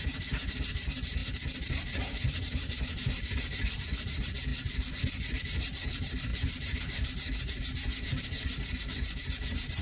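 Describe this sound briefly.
Steel Dnepr 650 engine tappet being lapped by hand on sandpaper laid on a flat steel plate to resurface its worn face: a steady, fast, scratchy rubbing.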